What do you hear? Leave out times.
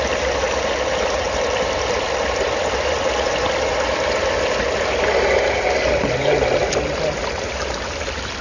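Shallow creek water trickling and splashing steadily over a small rock ledge.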